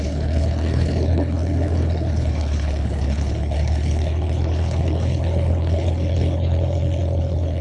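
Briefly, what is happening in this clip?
Single-engine floatplane's propeller engine running as it taxis on the water.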